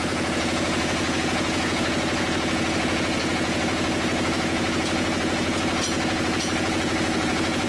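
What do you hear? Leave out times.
Sawmill saw machinery running steadily with a loud, even drone and hum, as a squared timber is fed through it.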